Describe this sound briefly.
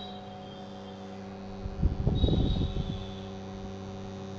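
Steady electrical hum of an induction cooktop running under a pan of boiling soup.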